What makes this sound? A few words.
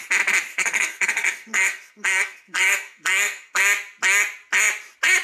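duck call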